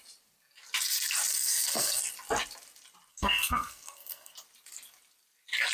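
Pork belly slices sizzling in hot oil in a frying pan, starting about a second in and coming back near the end, with metal tongs knocking against the pan a few times as the pieces are turned.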